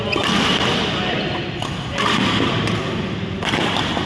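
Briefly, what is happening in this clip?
Badminton rackets hitting a shuttlecock in doubles rallies: sharp hits at irregular intervals, with voices in the background.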